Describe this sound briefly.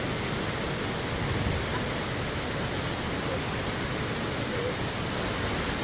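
Waterfall pouring into its plunge pool: a steady, loud rush of falling water.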